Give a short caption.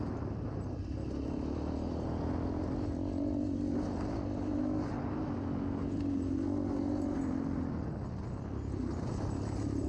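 Single-cylinder motorcycle engine running while being ridden.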